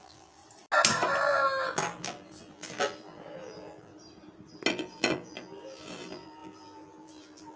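Kitchen utensils and a pan knocking and clinking on a gas stove, several sharp knocks. About half a second in comes a loud, pitched animal call lasting over a second.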